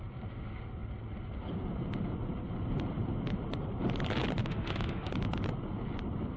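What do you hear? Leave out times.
Storm-force wind buffeting a car's dashcam microphone as the car drives on a highway, giving a heavy low rumble. Over it come scattered sharp taps and stretches of louder hissing.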